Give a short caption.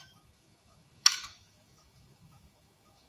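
A metal spoon clinking against a small saucepan and a baking dish as melted butter is spooned out.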